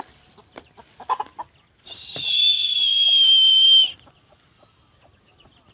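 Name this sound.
chicken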